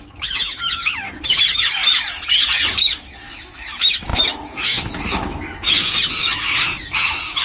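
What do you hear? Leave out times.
A flock of Indian ringneck parakeets squawking and screeching continuously, many shrill calls overlapping.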